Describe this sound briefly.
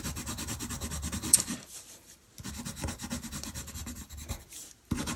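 Green colored pencil shading on paper.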